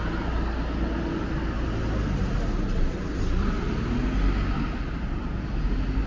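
Road traffic on a city street: cars and a small truck driving past, a steady low rumble of engines and tyres, with an engine note that rises and falls near the middle.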